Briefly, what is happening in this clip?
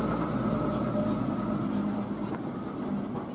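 Old Toyota dump truck's engine running as it drives by on a gravel track, getting louder as it nears and passes.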